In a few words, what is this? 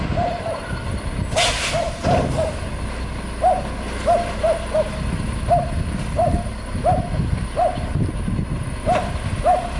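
dog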